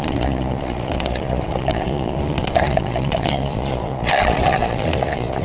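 Specialized mountain bike rolling slowly over grass: steady tyre and riding noise with a few faint ticks, and a short, louder rush of noise about four seconds in.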